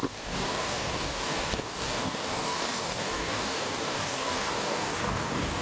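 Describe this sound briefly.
Wind buffeting the microphone of a phone held out of a moving car's side window: a steady loud rush, broken by frequent brief dips and gusts.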